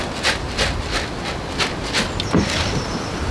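Footsteps on wet wooden decking, short sharp steps about three a second. Near two and a half seconds in there is one brief, louder falling squeak.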